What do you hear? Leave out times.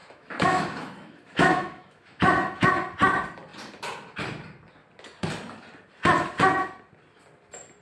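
Boxing gloves hitting a hanging heavy punching bag: about twenty sharp punches at an uneven pace, some single and some in quick pairs of two or three.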